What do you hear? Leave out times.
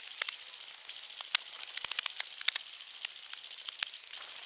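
Steady hiss with many irregular clicks and taps from a handheld camera jostled and rubbed as its holder runs.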